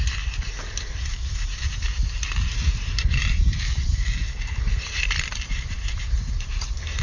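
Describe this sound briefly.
Aerosol spray paint can hissing steadily as paint is sprayed onto a concrete wall, cut off briefly a few times between strokes.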